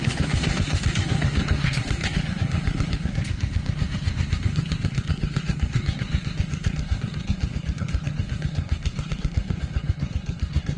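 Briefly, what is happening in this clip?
Tractor engine running with an even, pulsing beat.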